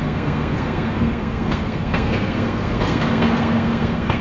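Passenger train rolling slowly out of a station: a steady rumble and hum from the moving coach, with the wheels clicking now and then over rail joints.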